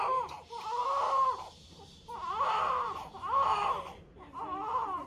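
Newborn baby crying in four or five high-pitched wailing bursts with short pauses between them.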